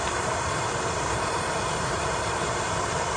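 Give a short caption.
Handheld blowtorch: a few sharp clicks.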